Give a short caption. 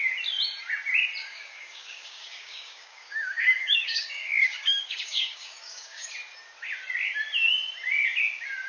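Several small birds chirping continuously, many short, quick, rising and falling notes overlapping one another, over a faint steady hiss.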